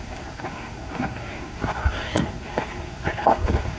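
Footsteps on dry ground strewn with twigs, dry grass and old timber, with faint scattered crunches and one sharp crack about three and a half seconds in.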